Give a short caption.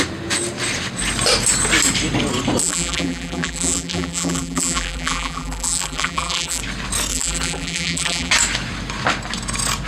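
Large steel scissors cutting a sandal upper out of a sheet of shoe material: a run of crisp snips with the rustle of the sheet being handled.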